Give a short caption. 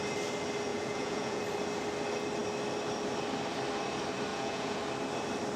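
Steady machinery noise.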